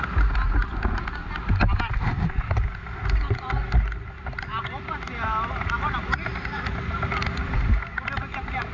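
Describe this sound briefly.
An engine running steadily under indistinct voices, with low wind and handling rumble on the microphone.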